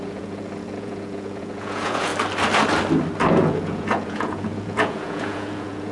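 Steady electrical hum inside an old KONE traction elevator car, with a run of clicks and rattles from about one and a half to four and a half seconds in that ends in one sharp click.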